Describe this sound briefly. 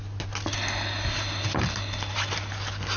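Paper and card rustling and crinkling as hands rummage across a craft table, with a few light knocks.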